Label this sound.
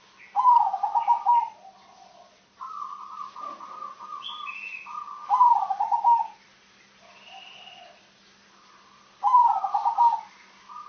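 zebra dove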